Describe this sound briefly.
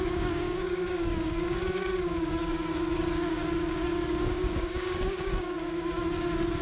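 ZMR250 mini racing quadcopter's brushless motors and propellers whining steadily as it flies.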